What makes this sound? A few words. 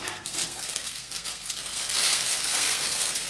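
plastic bag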